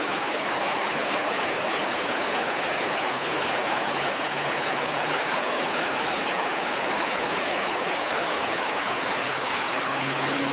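Steady rushing of the Arize river flowing through the cave. A low engine hum from vehicles on the road through the cave joins it about three and a half seconds in and again near the end.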